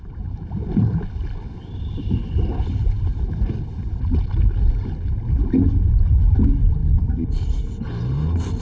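A boat's engine running at sea, a low, steady rumble. Short gusts of hiss come and go near the end.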